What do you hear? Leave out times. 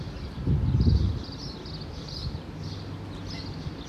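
A small bird chirping in quick runs of short, evenly repeated high notes, pausing between runs. A faint low hum comes and goes.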